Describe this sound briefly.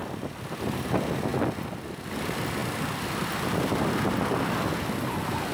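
Wind buffeting the phone's microphone over the running engine and road noise of a motor scooter being ridden along a road. The noise is loud and steady.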